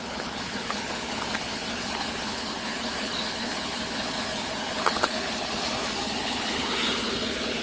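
Chevrolet Tahoe's V8 engine idling steadily, with two light clicks about four and a half seconds in.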